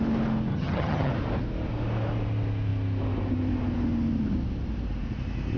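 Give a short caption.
A 1000cc Yamaha R1 inline-four engine in a quad, running through traffic. Its pitch rises and falls as it accelerates, shifts and eases off.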